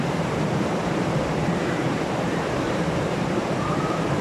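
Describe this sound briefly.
Small waterfall cascade pouring over boulders in a rocky jungle stream: a steady, unbroken rush of white water.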